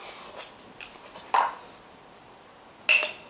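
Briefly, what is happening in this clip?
Metal spoon clinking against a glass bowl as sour cream and mayonnaise are spooned onto a leek and apple salad.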